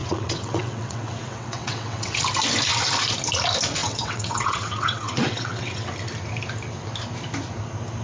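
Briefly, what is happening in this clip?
Wet squelching and slapping of a hand kneading masala-coated raw chicken pieces in a steel bowl, over a steady low hum.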